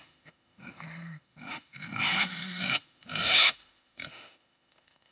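Sows making a run of short, separate calls, the loudest one just before three and a half seconds in, dying away to faint sounds near the end.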